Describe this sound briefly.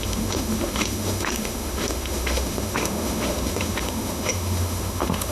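A woman chewing mouthfuls of layered salad close to the microphone: many small, wet mouth clicks and smacks.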